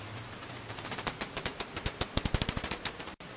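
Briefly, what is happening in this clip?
Bat calls of the 검은집박쥐 (a Korean house-bat species), made audible as rapid trains of dry clicks.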